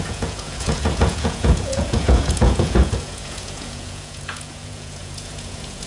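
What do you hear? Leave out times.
Potato-and-egg tortilla sizzling in oil in a frying pan over low heat.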